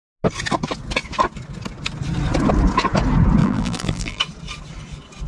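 Handling sounds of a wooden disc on an MDF router-table jig: scattered clicks and knocks, with double-sided woodworking tape being peeled off the disc and one sharp knock about three seconds in.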